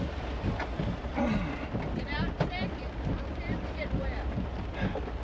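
Inside a vehicle cabin, the engine idles with a steady low hum. Muffled, indistinct voices and a few sharp taps sound over it.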